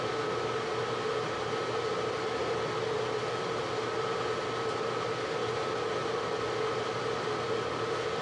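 Steady background noise: an even hiss with a constant two-tone hum, like a fan running, unchanging throughout.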